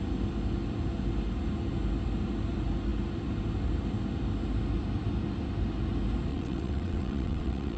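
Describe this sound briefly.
Steady cabin noise of a Boeing 737-800 descending on approach, heard inside the cabin beside the wing: its CFM56-7B turbofan engines and the rush of air over the fuselage make a low, even rumble with a faint steady hum.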